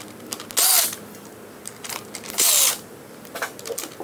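Cordless drill/driver backing out the 10 mm coil-pack bolts: two short spins about two seconds apart, the motor's whine rising and falling with each, with faint clicks of the bolts being handled in between.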